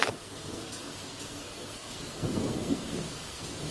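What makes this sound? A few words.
thunderstorm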